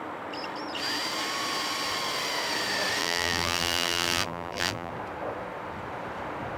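Cordless drill driving a lag bolt through a metal railing bracket into a PVC-sleeved wood post: a quick trigger tap, then the motor whines steadily for about three and a half seconds, stops abruptly, and gives one short final burst.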